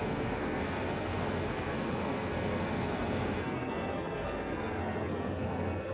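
Indian Railways passenger coaches rolling past a platform, a steady rumble of wheels on rail. About four seconds in, a high-pitched wheel squeal rises over the rumble for a second or two.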